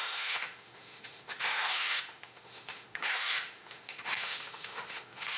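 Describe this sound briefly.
Kershaw Junkyard Dog II knife blade slicing through the edge of a sheet of paper in a sharpness test.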